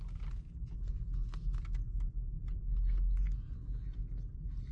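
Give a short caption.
A man chewing a bite of burger, with small clicks and rustles as the burger is handled and set down on a paper-lined tray, over a steady low hum inside a car cabin.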